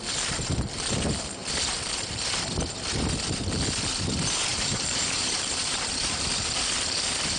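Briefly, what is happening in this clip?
Wind buffeting the microphone in uneven gusts over a steady rushing noise on an open ship's deck at sea.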